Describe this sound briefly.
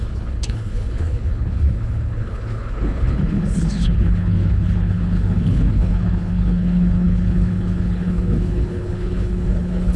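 Street traffic rumble from cars.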